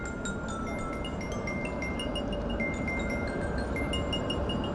Amsterdam, Dam Square, Street Percs